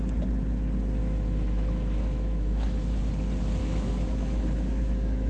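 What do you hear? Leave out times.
New Holland Kobelco E 50.2 mini excavator running steadily from inside the cab, with a steady whine over the engine.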